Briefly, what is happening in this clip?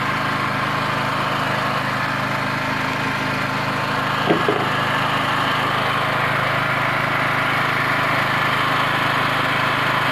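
Single-cylinder petrol engine of a MultiPro GGA-3900 portable generator running steadily and smoothly.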